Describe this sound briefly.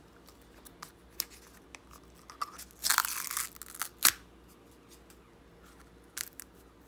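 Plastic spice jar being opened by hand.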